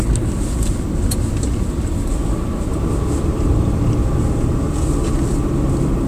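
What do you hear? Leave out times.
A car's engine and tyre noise, heard from inside the cabin while driving: a steady low rumble whose engine note drifts gently up and down.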